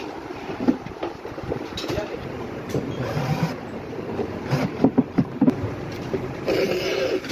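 Cordless drill driving screws to fix a concealed cabinet hinge, with several sharp knocks about four and a half seconds in, over steady workshop machine noise.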